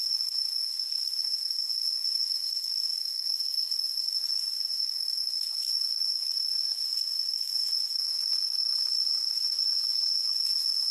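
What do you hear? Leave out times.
Steady, high-pitched drone of insects in chorus, unbroken throughout, with a few faint clicks.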